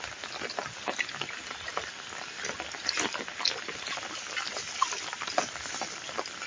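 Heavy rain falling onto standing water on a flat concrete roof: a steady, dense patter of many small drops.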